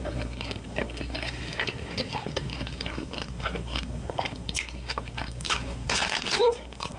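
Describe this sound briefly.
Close-miked eating sounds.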